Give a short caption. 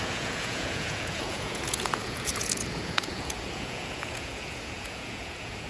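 Steady low wash of surf and wind.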